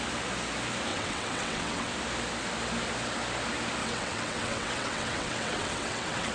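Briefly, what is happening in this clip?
Steady rushing hiss of water circulating and bubbling in a live-fish tank, with a faint low hum beneath it.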